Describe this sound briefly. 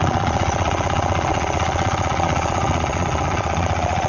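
6 HP single-cylinder diesel engine of a Kisankraft power weeder running steadily under load as its tines cultivate the soil, a fast even clatter.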